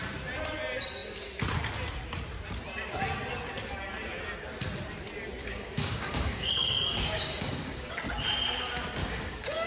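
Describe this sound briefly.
Indistinct chatter of several players echoing in a large gym, with a volleyball bouncing on the hardwood court and a few short, high squeaks.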